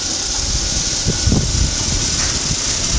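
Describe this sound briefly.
SY-class steam locomotive drifting slowly past.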